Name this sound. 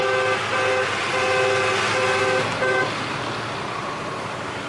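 car horn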